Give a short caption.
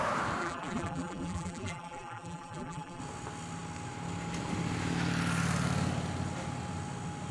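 Road traffic on the street: about five vehicles pass one after another, each swelling and fading.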